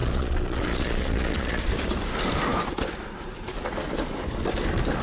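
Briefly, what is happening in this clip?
Downhill mountain bike running over a rough dirt trail: tyres crunching, frame and chain rattling with frequent knocks, over a heavy rumble of wind on the microphone.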